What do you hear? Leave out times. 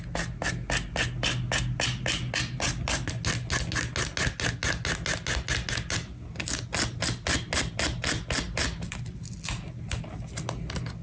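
Black Cat foam grip tape on a fingerboard deck being handled and trimmed.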